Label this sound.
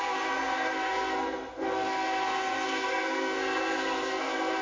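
train horn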